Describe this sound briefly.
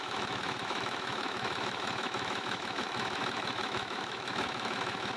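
Sonalika 50-RX Supreme tractor's diesel engine running steadily at idle.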